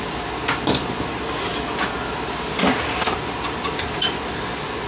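About five light clicks and knocks, spaced irregularly, from hardware being handled while a bracket is fitted to the flyback transformer inside a CRT TV/VCR combo.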